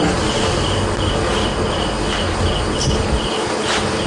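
Insect chirping steadily in the background, a short pulsed chirp repeating about two to three times a second, with a few faint soft knocks.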